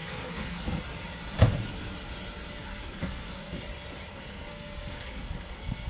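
Railway passenger coaches of a steam train rolling slowly past, under a steady hiss of steam. A single sharp clank comes about one and a half seconds in, and a few soft knocks from the running gear come near the end.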